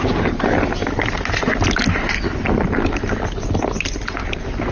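Hands scrubbing and stirring small wild tubers in a bucket of water: splashing and sloshing, with the tubers clicking and rubbing against each other in an irregular patter.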